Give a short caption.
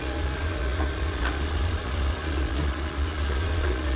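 Diesel engines of several hydraulic excavators, one a Komatsu, running as they dig, a steady drone with a deep low rumble.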